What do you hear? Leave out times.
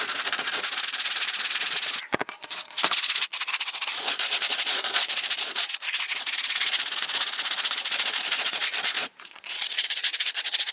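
Sandpaper scrubbing back and forth by hand along a rusty steel crosscut saw blade, scouring off the rust with rust-removal chemical. It goes in fast continuous strokes, stopping briefly a few times.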